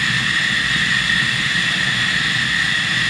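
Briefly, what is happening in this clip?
Steady background hiss with a low hum and a constant high whine, unchanging throughout, with no distinct events.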